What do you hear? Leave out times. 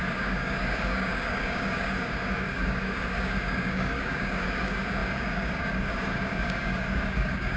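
Triumph Tiger 955i's inline three-cylinder engine running at a steady cruise, with wind buffeting the microphone as a constant low rumble.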